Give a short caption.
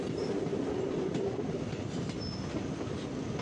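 Passenger train running, heard from an open coach window: a steady rumble and rattle of wheels on the rails, with a few brief high squeals as the train rounds curves.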